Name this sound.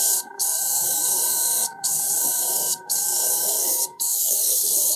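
airbrush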